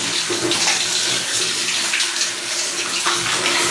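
Shower water running steadily and splashing on hair and body as shampoo is rinsed out.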